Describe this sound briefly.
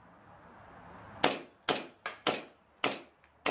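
Novritsch SSP1 CO2 airsoft pistol firing about seventeen sharp shots.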